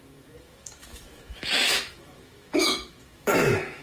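A man hiccuping three times, about a second apart, starting about one and a half seconds in.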